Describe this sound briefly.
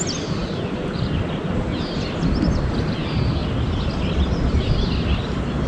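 Small birds chirping and singing in short, scattered phrases over a steady low rumble.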